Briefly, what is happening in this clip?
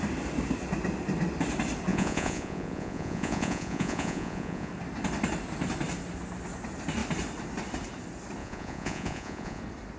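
Korail Line 1 electric multiple unit passing close by as it gathers speed, its traction motor whine gliding up in pitch.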